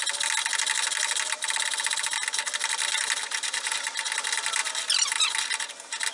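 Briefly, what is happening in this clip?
Hand-tool work on an outboard motor's mounting: irregular bursts of metallic clicking and rattling.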